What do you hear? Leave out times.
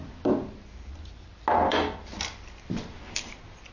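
Scattered knocks and clicks of hand tools and wood being handled on a workbench.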